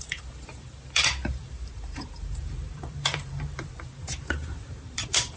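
Scattered light metallic clicks and taps of a screwdriver-handled driver working the stator cover bolts on a Yamaha R1 engine, as the bolts are loosened and spun out by hand. Two sharper clicks stand out, about half a second in and about five seconds in.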